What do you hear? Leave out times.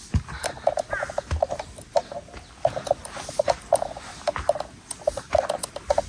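Footsteps of a hiker on a mountain trail.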